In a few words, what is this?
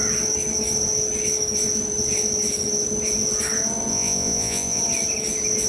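insect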